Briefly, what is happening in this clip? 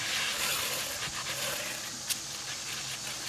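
Steel hand trowel scraping back and forth over wet concrete in repeated strokes while the edge of a freshly poured slab is finished.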